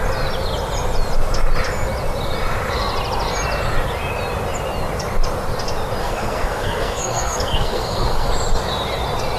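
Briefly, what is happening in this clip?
Birds calling and singing: many short, high chirps and phrases over a steady background hiss.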